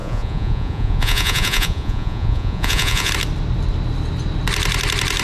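Camera shutter firing in continuous burst mode: three bursts of rapid, evenly spaced clicks, about a second apart, over a steady low rumble.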